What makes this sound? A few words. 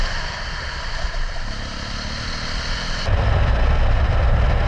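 motorcycle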